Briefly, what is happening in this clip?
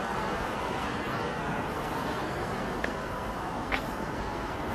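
Steady outdoor rumble and hiss, like distant city traffic or wind on the microphone.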